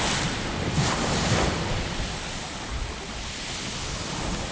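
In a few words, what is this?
sea waves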